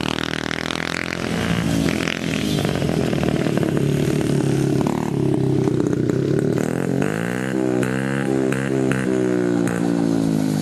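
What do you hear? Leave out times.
Honda dirt bike engine running under a rider, the pitch rising and falling as it is revved and shifted.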